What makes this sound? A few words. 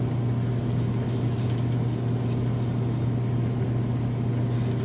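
hum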